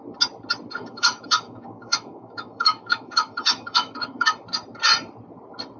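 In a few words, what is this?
wrench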